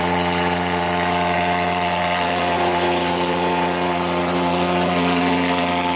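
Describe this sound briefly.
Portable pulse-jet thermal fogging machine running continuously, a steady loud buzzing drone, as it pumps out insecticide fog against mosquitoes.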